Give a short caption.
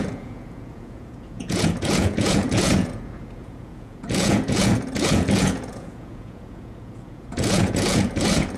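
Industrial single-needle sewing machine stitching a blouse seam in short bursts.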